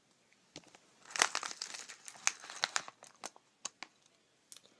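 Handling noise from a hand moving small die-cast toy trains and plastic track pieces: after about a second of quiet, a run of irregular crinkles, crackles and sharp clicks.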